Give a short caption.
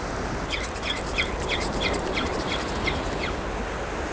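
Small waves breaking and washing up a sandy beach.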